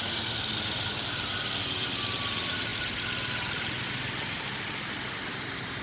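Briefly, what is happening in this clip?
SAB Goblin RAW 700 electric RC helicopter spooling down on the ground with the motor cut: a whine falling in pitch over a rushing noise from the spinning rotor, the whole fading steadily as the blades slow.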